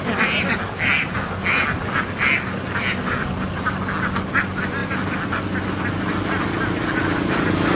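A large flock of laying ducks quacking: many short, overlapping quacks all the way through. A steady low hum grows louder over the last few seconds.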